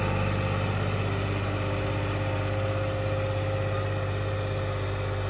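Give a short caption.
John Deere 5210 tractor's diesel engine running at a steady speed, growing gradually quieter.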